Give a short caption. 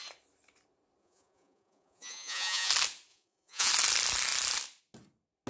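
Cordless impact driver driving the screw of a worm-drive hose clamp in a few short runs.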